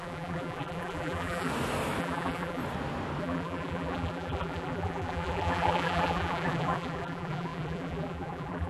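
Steady outdoor noise with a low rumble, swelling louder about five to six seconds in.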